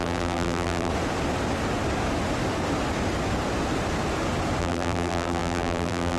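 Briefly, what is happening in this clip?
Victoria Falls, the Zambezi River pouring over a wide rock lip into the gorge: a loud, steady rush of falling water.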